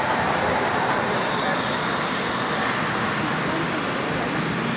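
Steady roadside traffic noise: an even hum with no single event standing out.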